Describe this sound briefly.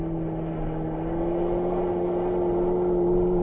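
2014 Audi S3 Cabriolet's turbocharged 2.0-litre four-cylinder accelerating hard.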